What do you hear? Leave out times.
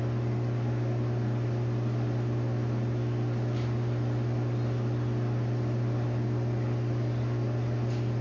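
Washing machine running with a steady low hum and several held tones.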